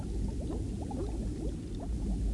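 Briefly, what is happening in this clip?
Continuous bubbling and gurgling of water, thick with small bubble pops over a steady deep rumble.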